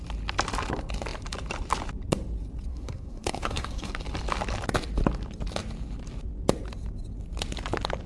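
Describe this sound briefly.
Soft plain white (undyed) gym chalk being broken and crumbled by hand: continuous uneven crunching and crackling, with a few sharp snaps as blocks break apart.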